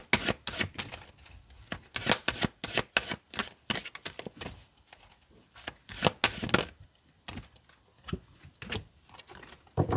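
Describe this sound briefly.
A deck of oracle cards shuffled by hand.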